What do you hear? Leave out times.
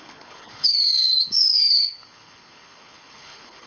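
Ground firework fountain spraying sparks with a steady hiss.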